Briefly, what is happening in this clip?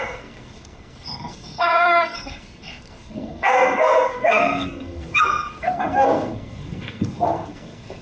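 Several dogs barking in bursts, a few calls at a time, some of them high and wavering.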